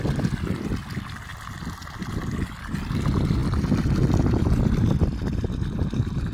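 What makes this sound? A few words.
water from pipe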